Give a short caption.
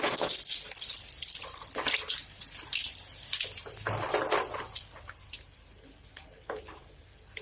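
Egg fingers deep-frying in a wok of hot oil.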